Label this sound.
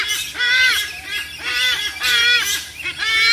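sea eagle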